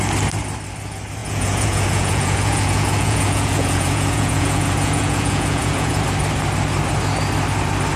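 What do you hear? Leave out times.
Ram 2500 pickup truck's engine idling steadily, a low even hum.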